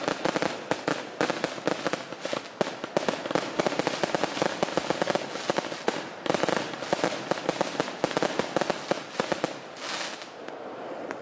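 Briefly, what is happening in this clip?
A 150-shot compound firework cake firing.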